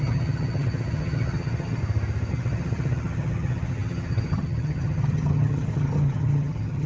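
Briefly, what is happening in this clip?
An engine idling close by, running steadily with a rapid even pulse.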